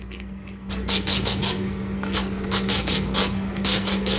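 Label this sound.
aerosol spray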